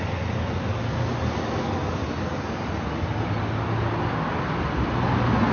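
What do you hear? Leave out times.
Road traffic noise.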